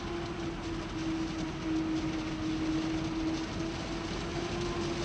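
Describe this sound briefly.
Heavy diesel farm machinery running steadily under load, with a steady droning hum.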